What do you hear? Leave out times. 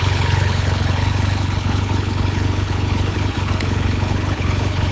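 A 1989 Yamaha XTZ 750 Super Ténéré's liquid-cooled 750 cc parallel-twin engine idling steadily at standstill.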